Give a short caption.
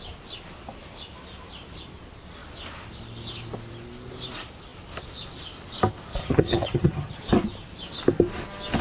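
Small birds chirping in the background, many short high chirps, with occasional soft knocks of a long wooden rolling pin on a wooden board as pasta dough is rolled out.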